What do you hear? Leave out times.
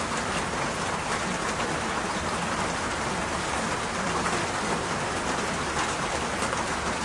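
Steady rain falling, an even, unbroken hiss with no let-up.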